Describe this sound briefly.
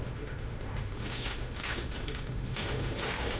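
Foil trading-card pack wrapper being crinkled and torn open by hand, in a few sharp crackly rustles.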